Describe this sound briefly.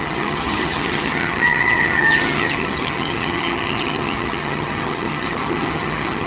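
Steady outdoor background noise.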